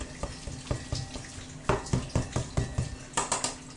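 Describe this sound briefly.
A kitchen utensil clacking and scraping against a mixing bowl as ground turkey meatloaf mix is stirred and scraped from the bowl's sides, in rapid repeated knocks.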